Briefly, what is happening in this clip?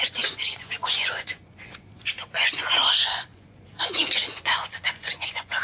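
Whispered speech in several short phrases with pauses between them, over a faint steady low hum.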